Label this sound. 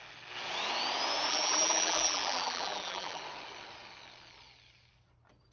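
electric drill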